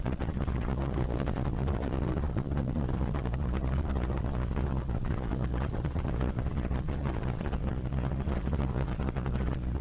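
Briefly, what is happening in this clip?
Heavy wind noise on the microphone over the steady sound of a Falcon bass boat running fast, its outboard motor and hull on the water.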